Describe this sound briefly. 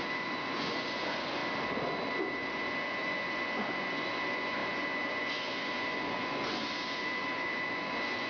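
Grinding-ball production line machinery running with a loud, steady noise and a constant high whine.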